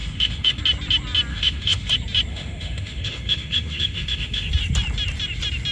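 Rhythmic animal calls, about five a second, repeating steadily over a continuous high drone.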